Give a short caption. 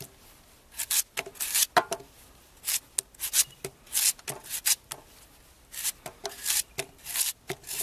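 Knife shaving pieces off a raw white radish held in the hand, a quick irregular series of crisp cuts as the slices drop into the pot.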